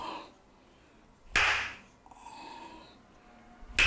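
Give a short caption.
Tok sen wooden hammer striking a wooden stake held against a man's back, giving sharp wooden knocks.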